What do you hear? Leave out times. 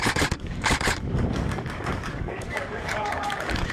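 Airsoft guns firing rapid full-auto bursts, a fast run of sharp clicks.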